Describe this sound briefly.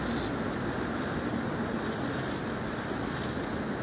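A rocky mountain stream rushing over boulders: a steady, loud rush of water.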